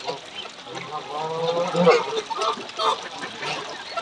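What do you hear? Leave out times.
A feeding flock of Canada geese and ducks calling: scattered short honks and quacks.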